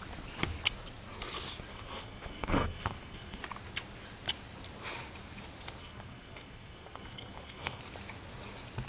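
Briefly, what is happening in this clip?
Close-up chewing and eating sounds, with scattered sharp clicks of wooden chopsticks against a plastic lunchbox tray.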